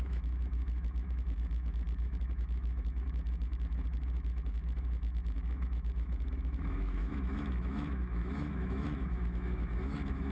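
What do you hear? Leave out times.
Polaris snowmobile engine, heard from a camera on its hood.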